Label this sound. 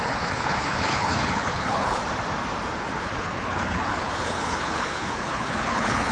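road traffic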